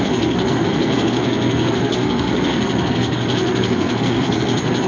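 Electric fan running steadily, a constant rush of air noise with a fine rattle in it.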